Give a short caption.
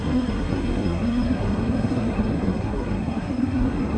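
Metro train running, a steady rumble with a low hum.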